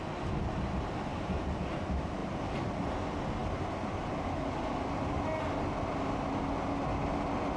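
A 1977 Siemens-Duewag U2 light rail car running along the track, heard from inside the passenger cabin as a steady rumble of wheels and running gear. A low steady tone joins the rumble about halfway through.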